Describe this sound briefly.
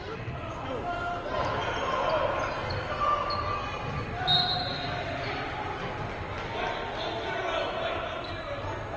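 Youth basketball game in a large gymnasium: a basketball bouncing on the hardwood court, short high sneaker squeaks, and players and spectators calling out, all echoing in the hall.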